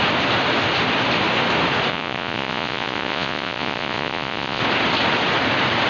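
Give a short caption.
Steady monsoon rain falling on a wet tiled courtyard: an even, unbroken hiss with faint scattered drop taps.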